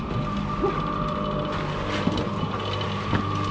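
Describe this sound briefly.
Electric cement mixer running steadily, with a low hum and a high, even whine, and a few light knocks over it.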